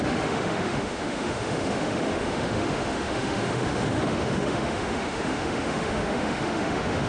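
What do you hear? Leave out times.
Ocean surf breaking and washing up a sandy beach: a steady rushing that swells and eases with the waves, with wind buffeting the microphone.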